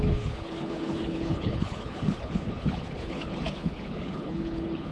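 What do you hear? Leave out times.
Wind gusting against the microphone, an uneven rumbling rush, with a steady low hum that comes and goes several times.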